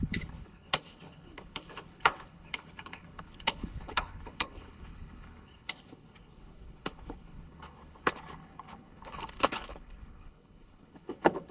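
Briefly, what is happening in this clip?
Scattered metallic clicks, clinks and short rattles of hand tools and bolts on a Hero Honda Passion Pro engine's casing as the right-side crankcase (clutch) cover is unbolted and worked loose.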